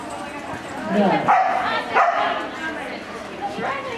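A dog barking and yipping a few times, the loudest calls coming short and sharp around the middle, over people talking in the background.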